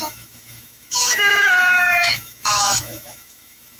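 A drawn-out, meow-like wail lasting about a second and falling slightly in pitch, followed by a shorter one.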